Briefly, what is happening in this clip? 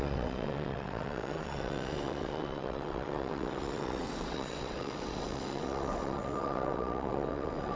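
Boeing 737-800's CFM56-7B jet engines at takeoff power climbing away, their whine sliding down in pitch as the aircraft recedes.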